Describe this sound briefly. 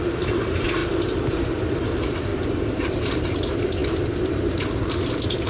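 Water running steadily from an RV kitchen faucet into the sink at full pressure, the water heater tank having filled with vinegar solution, with the steady hum of the RV's water pump underneath.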